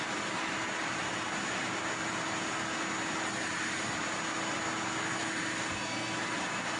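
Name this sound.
shop vacuum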